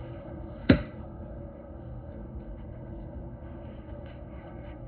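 Hands handling a leather insole on a plastic shoe last: two sharp clicks in the first second, the second much louder, then faint scratching and rubbing of fingers on the leather.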